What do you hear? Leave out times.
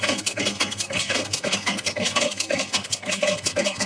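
Automatic side anchor chain making machine running steadily, a fast, continuous metallic clatter as it feeds wire and bends it into chain links.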